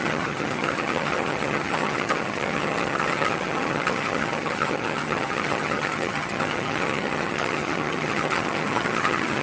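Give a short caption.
Steady summer rain falling on the trees and garden: an even, unbroken hiss that holds the same level throughout.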